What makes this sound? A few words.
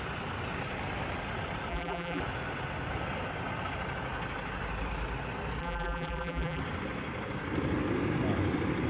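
truck engine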